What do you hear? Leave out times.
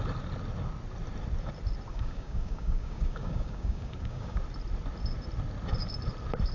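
Irregular low rumble of wind and handling noise on a body-worn camera.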